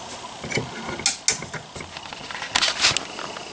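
Sharp clicks and light rattles from handling a three-way floor lamp as its shade is settled and its switch is turned. Near the end a faint, steady high tone comes in as the lamp lights.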